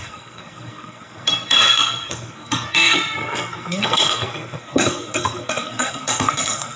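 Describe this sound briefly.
Wire whisk beating a batter of eggs, sugar and oil in a stainless steel mixing bowl.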